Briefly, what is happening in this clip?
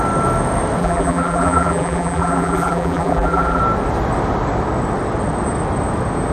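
Steady city street traffic noise from passing cars and trucks.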